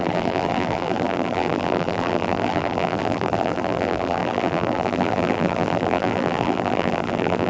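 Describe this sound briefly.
Mountain river rushing over a stony bed, white water running over rocks in a steady, unbroken rush.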